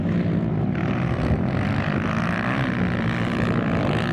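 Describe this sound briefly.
Motocross dirt bikes racing, several engines revving up and down at once in a steady loud drone.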